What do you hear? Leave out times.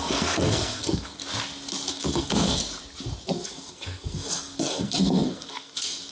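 Large cardboard shipping box being opened and handled: flaps and packing scraping, rubbing and knocking in irregular bursts. A steady low hum runs underneath.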